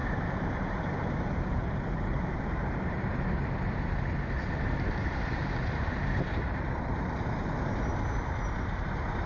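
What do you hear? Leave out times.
Diesel engine of a long-nose semi tractor running steadily as the loaded flatbed rig pulls slowly away.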